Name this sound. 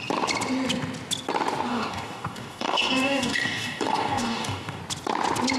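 tennis rally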